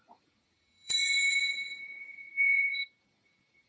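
A hand-held metal triangle is struck once about a second in and rings with several high, steady tones that slowly fade. The ringing swells briefly once more, then cuts off suddenly about three seconds in.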